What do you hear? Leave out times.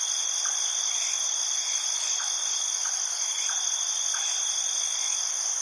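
Steady chorus of crickets and other insects: a shrill, unbroken high trilling.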